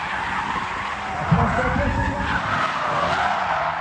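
Tyres squealing as a car drifts under power, over the engine's low running note, which rises briefly about one and a half seconds in.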